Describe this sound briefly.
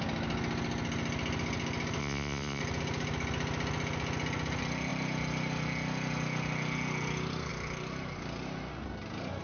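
Power drill boring holes through a metal light-mounting bracket, the motor running steadily under load.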